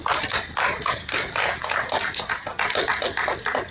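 Scattered clapping from a few people in a meeting room, a quick irregular patter of sharp claps, about five or six a second.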